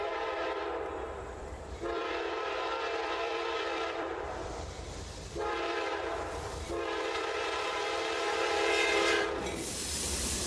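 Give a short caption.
Freight locomotive air horn sounding a series of long blasts with one short one, the grade-crossing warning, growing louder as the train nears.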